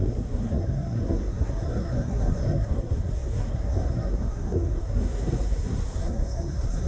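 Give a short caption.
Steam locomotive Taff Vale No.85 on the move, heard from its footplate: a loud, steady, rough rumble of the engine running on the rails.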